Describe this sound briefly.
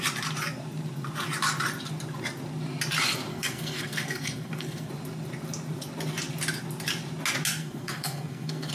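Tap water running into a stainless-steel sink while a knife clicks and scrapes against a surf clam's shell as it is shucked.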